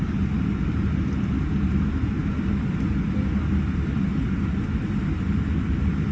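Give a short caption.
Cabin noise of a Boeing 787-8 taxiing: a steady low rumble from the jet engines at idle and the airframe rolling along the taxiway.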